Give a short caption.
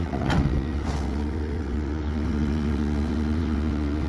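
Backhoe's diesel engine running steadily while it digs in manure, with several sharp knocks and clanks scattered through.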